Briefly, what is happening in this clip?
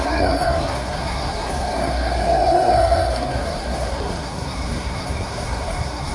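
Insects chirring steadily.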